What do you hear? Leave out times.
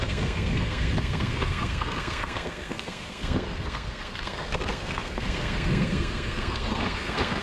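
Fat-tyre mountain bike rolling along a wet trail, with wind buffeting the microphone and the tyres and frame rumbling.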